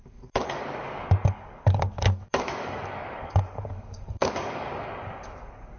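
AR-15 rifle fired through a Franklin Armory binary trigger in an indoor range. Four loud shots each ring out in a long echo, and several shorter, duller bangs come between them.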